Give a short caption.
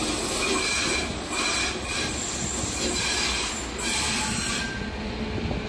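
Class 232 'Ludmilla' diesel locomotive rolling past with its engine rumbling low.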